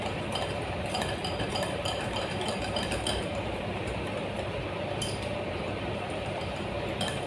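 Wire whisk beating a besan and semolina batter in a glass bowl, the wires clinking lightly against the glass. The clinks come thick and fast for the first few seconds, then thin out to a few.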